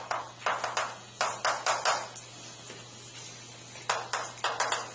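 Chalk tapping and scraping on a chalkboard while writing: a quick run of short, sharp strokes, a pause of about a second and a half, then another run near the end.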